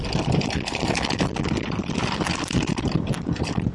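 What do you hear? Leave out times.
Anchor chain running out in free-fall over a sailboat's bow windlass gypsy, a fast, steady metallic rattle.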